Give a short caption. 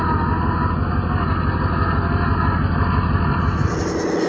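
Simulated engine sound played through the speaker of an RC scale crawler's ESP32 sound controller.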